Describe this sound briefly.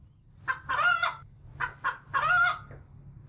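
Rooster clucking and calling over and over.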